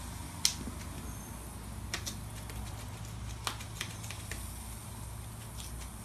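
A few faint clicks, spread out, over a steady low hum: quiet handling of the tool and strap.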